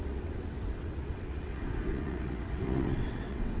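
Strong wind buffeting the microphone: a gusty low rumble that rises and falls, with no tone in it.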